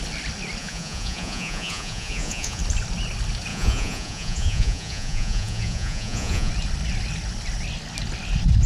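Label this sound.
wind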